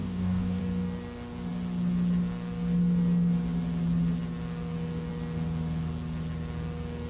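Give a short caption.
Low steady hum of a few held tones.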